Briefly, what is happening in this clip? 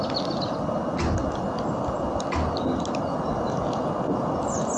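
Footsteps on a dirt track.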